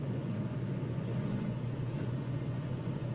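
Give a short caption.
Off-road vehicle engine idling steadily as a low hum.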